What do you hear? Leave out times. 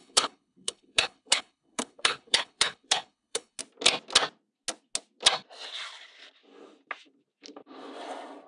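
Small magnetic balls clicking and snapping together one by one in an irregular run of sharp clicks.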